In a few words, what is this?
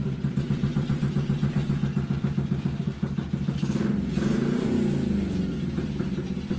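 motorcycle engine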